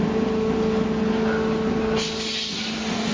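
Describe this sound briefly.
Injection moulding machine running with a steady hum.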